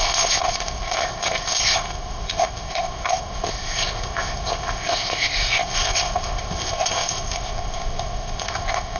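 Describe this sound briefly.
A thin metal screwdriver clicking and scraping inside the spark plug tube of a Nissan twin-cam valve cover, probing to fish out a rubber plug-wire boot stuck down in the tube. Irregular light metallic clinks throughout.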